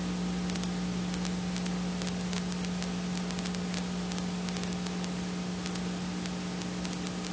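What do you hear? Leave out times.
Steady hiss with a constant electrical hum and scattered faint crackles, and nothing else: the empty soundtrack of a silent home-movie transfer.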